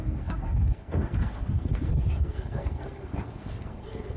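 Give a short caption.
Steady low rumble of wind and handling on a hand-held phone microphone outdoors.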